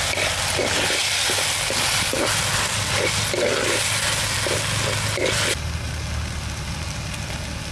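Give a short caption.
Tomatoes and onions frying in oil in a pot over a wood fire, sizzling while a metal ladle stirs and scrapes through them with frequent clicks.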